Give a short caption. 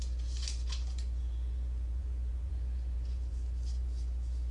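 Foil trading-card pack wrappers crinkling and tearing as packs are handled and one is ripped open.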